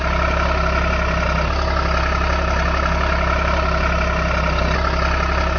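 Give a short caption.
Truck engine idling steadily.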